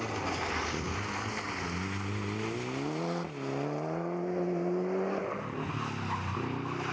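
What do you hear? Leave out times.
Mitsubishi Lancer Evolution's turbocharged four-cylinder engine revving hard and repeatedly rising and falling in pitch as the car accelerates, shifts and brakes around a tight course, with tyre noise on wet tarmac.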